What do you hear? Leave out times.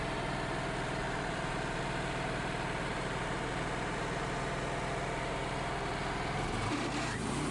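Wood-Mizer LT35 portable band sawmill running under load as its bandsaw head cuts a board through a red oak log.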